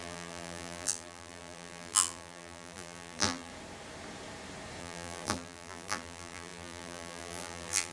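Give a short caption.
Irregular sharp clicks and knocks from an AMD CPU heatsink and its latch clip being handled and pressed against the socket's plastic retention bracket as the cooler is seated and latched. There are about ten single clicks.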